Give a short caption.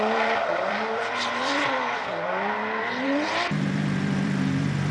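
GR86 drift car's 2JZ straight-six engine revving up and down through a drift, over tyre noise.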